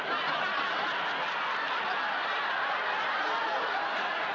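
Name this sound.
audience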